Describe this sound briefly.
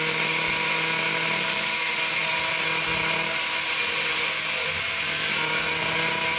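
Electric angle grinder with a cutting disc running steadily at full speed, cutting through the plastic wall of a paint bucket.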